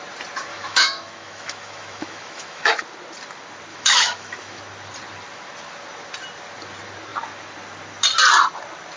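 Metal spatula scraping and clanking against a steel wok as a seafood and fern-shoot broth is stirred: about five sharp scrapes spaced a second or two apart, the last and longest near the end, over a faint steady hum.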